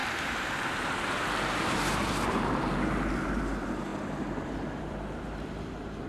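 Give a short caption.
Road traffic passing on a wet, slushy street.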